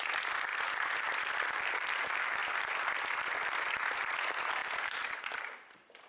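Audience applause: dense clapping that starts abruptly, runs for about six seconds, then dies away.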